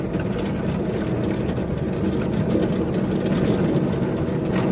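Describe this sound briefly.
Engine of a small 7½-inch gauge ridable locomotive running steadily under load as it pushes a snowplow through snow.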